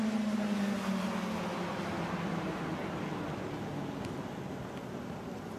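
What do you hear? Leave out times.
Outdoor small-sided football match: distant players' shouts and calls over a steady background hum, with a few sharp ball-kick knocks.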